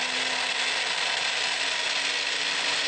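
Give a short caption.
Small electric mini chopper running steadily with a steady whine, its blade grinding olive oil, lemon juice, garlic and fresh oregano into a pulp.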